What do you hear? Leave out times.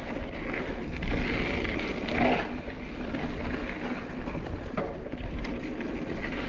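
Mountain bike riding a dirt singletrack: steady rolling and rattling noise from the tyres and bike, with wind on the microphone and scattered knocks over bumps.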